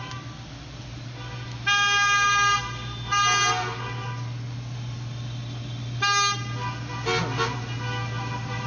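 Car horns honking from a slow line of passing cars: a long honk about two seconds in, a shorter one a second later, and another short honk around six seconds. A steady low hum of engines runs underneath, with a couple of brief sharper sounds at about seven and a half seconds.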